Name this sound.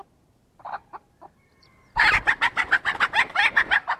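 chicken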